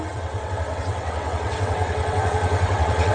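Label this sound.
locomotive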